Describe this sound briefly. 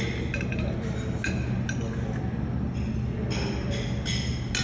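Dishes and cutlery clinking a number of times.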